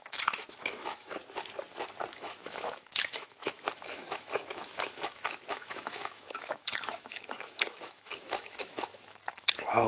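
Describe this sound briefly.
Close-miked biting and chewing of a crispy cheese corn dog. The fried, sugar-coated batter crunches and crackles steadily, with several louder crunching bites along the way.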